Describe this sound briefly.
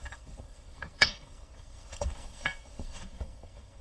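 A few light knocks and clicks.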